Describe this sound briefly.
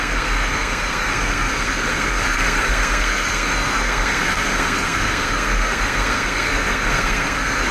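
Motorcycle riding at a steady cruising speed: steady wind rush over the camera microphone, with the engine and tyre noise running underneath.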